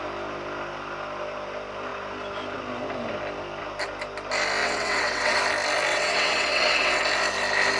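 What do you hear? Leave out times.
Bench grinder running with a steady hum.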